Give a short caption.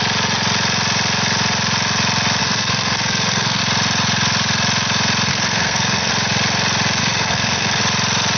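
Small single-cylinder gasoline engine of a front-tine garden tiller running steadily while its tines churn through dry garden soil.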